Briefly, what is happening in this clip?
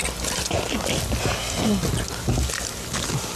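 Irregular wet crunching and squelching of walrus meat and hide being handled and cut with a knife.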